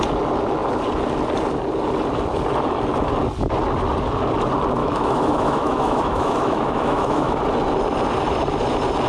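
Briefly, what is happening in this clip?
Fat bike rolling along a trail with a steady rumble of tyre noise and wind on the microphone. A faint steady hum from the wide tyres runs under it.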